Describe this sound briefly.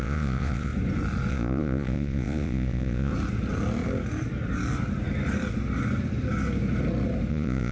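Polaris Sportsman 1000XP ATV's twin-cylinder engine running steadily under way.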